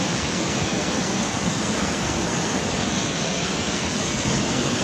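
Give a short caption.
Small mountain stream rushing steadily over rocky cascades into a pool, a constant even rush of water.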